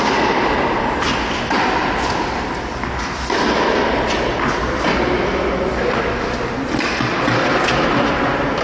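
Tennis rally: a ball struck by rackets and bouncing on the court, a series of sharp hits every second or so that echo in the indoor hall.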